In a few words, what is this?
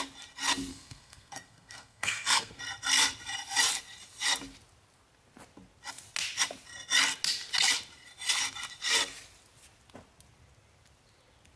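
bark spud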